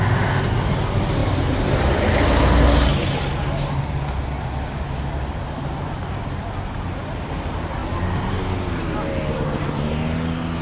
Sanjo Ohashi - Sanjo Ohashi - No Ceremony
When I pressed stop on my recorder for the last time nothing special happened. I’m not sure what I was expecting to happen, but I felt like I had just finished something significant and there was no one to congratulate or celebrate with me; All the passers-by carried on as normal and pay no attention to me, and I still had to find a place to sleep that night. This reminded me of why I decided to walk and record the Tōkaidō in the first place: over the years this historic road is disappearing in chunks, and when these chunks vanish they do so suddenly and without any ceremony – just paved over as if what was being covered never meant anything at all.